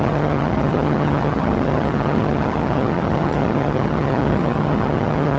Valdivia, Chili - LCQA AMB VALDIVIA FOREST PIN WIND AIRY BIRDS MS MKH MATRICED
This is a recording of a pin forest, located between Valdivia y Curiñanco. I used Sennheiser MS microphones (MKH8050 MKH30) and a Sound Devices 633.
26 August 2022, 16:30